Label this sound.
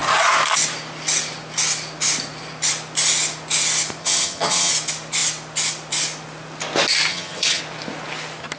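spray can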